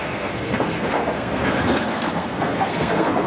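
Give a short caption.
Liebherr 974 demolition excavator running under load while its demolition shear works torn sheet-steel tank wall.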